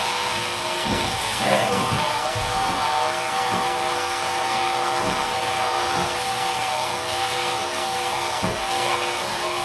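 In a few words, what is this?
hair clippers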